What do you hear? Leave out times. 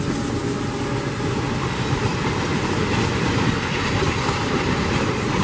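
Indian Railways passenger coaches rolling past at close range, their wheels clacking over the rail joints in a steady loud rumble.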